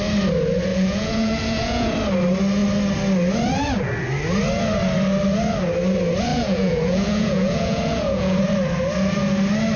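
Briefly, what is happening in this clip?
FPV quadcopter's brushless motors whining, their pitch swinging up and down with the throttle over a low rush of wind.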